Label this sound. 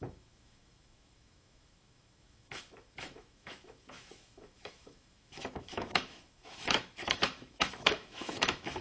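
bag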